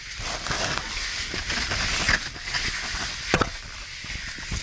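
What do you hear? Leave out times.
Rustling and scraping of clothing and gear against rock as someone moves in a tight cave passage, with a few sharp knocks.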